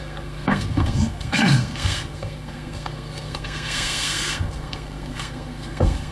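Sharp plastic clicks and knocks with a brief scrape as a flat screwdriver pries at the clips of an all-in-one computer's plastic back cover. The loudest click comes about half a second in, with another knock near the end, over a steady low hum.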